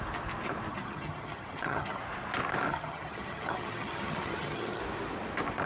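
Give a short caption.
A screwdriver knocking and scraping inside a diesel intake manifold, with about seven sharp, irregular clicks and scrapes as it jabs at the hard carbon deposits that clog the manifold.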